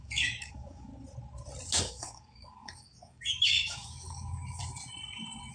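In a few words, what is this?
budgerigar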